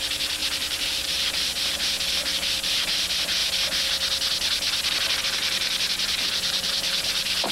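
Hand sanding: a folded sheet of sandpaper rubbed back and forth on a wooden board, making a quick, even rasp of many short strokes. A single light knock near the end.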